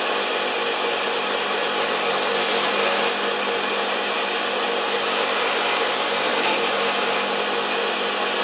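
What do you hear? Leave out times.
Bench grinder running with a steady hum while aluminium blocks are pressed against its wheel, deburring and rounding their sharp edges.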